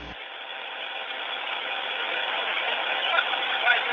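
Steady whirring hum of the space station's cabin fans and equipment, heard through thin, narrow-band downlink audio and slowly getting louder.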